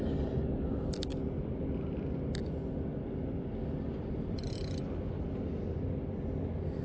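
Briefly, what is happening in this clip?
A steady low mechanical drone with a constant hum runs throughout, with scattered small clicks and taps over it.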